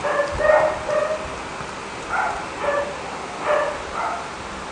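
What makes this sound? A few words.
animal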